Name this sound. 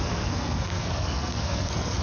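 owl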